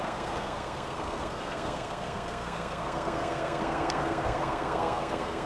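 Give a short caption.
Motor vehicle engines and traffic running steadily.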